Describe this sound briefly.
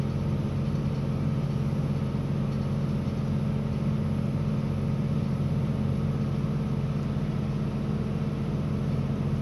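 Northern Ireland Railways CAF Class 3000 diesel multiple unit running at speed, heard inside the passenger saloon: a steady low hum from its underfloor diesel engine over a constant rolling rumble, holding even throughout.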